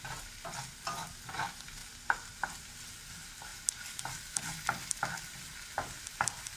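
Chopped green onions frying in oil in a non-stick frying pan, a faint sizzle under irregular scrapes and taps of a wooden spoon stirring them.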